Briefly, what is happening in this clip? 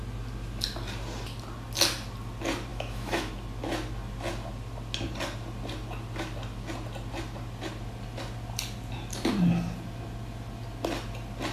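A person eating close to the microphone: chewing and biting food, with irregular sharp crunches and clicks, over a steady low hum.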